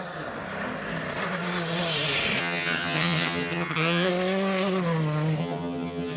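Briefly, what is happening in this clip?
R5-class rally cars such as the Ford Fiesta R5, their turbocharged 1.6-litre four-cylinder engines revving hard and dropping with each gear change as they pass at speed.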